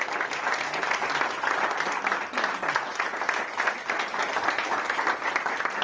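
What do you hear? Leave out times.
A small audience applauding.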